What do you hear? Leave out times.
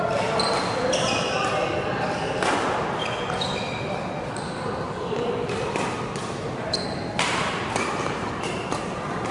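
Shoes squeaking in short high chirps on an indoor badminton court mat, with sharp taps scattered throughout and voices echoing around the hall.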